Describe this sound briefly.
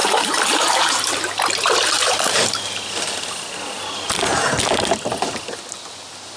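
Water splashing and trickling as a kayak paddle dips and drips, in irregular spells.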